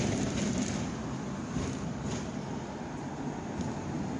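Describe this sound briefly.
Hong Kong double-decker tram running along its tracks.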